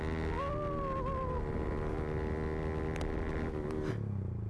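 Yamaha MT-15's 155 cc single-cylinder engine running through an Akrapovic full-system exhaust with the dB killer removed, held at a steady pitch while riding; a little after four seconds the throttle closes and the engine note drops away. A brief wavering high tone sounds about half a second in and lasts about a second.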